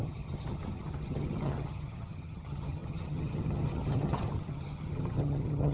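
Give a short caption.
Wind buffeting an action camera's microphone as a mountain bike rolls fast down a dry dirt singletrack, over a steady low rumble of tyres and bike. A few short knocks and rattles come as it hits bumps in the trail.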